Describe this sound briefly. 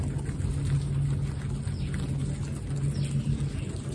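Guinea pigs munching fresh grass: faint soft chewing and rustling of grass blades, over a steady low hum.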